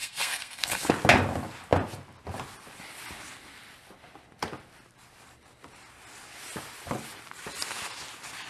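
Plastic spring clamps being handled and fitted onto a glued plastic door armrest to squeeze its split closed: a quick cluster of sharp clicks and knocks in the first couple of seconds, single clicks about halfway and again later, and gloves rubbing on plastic.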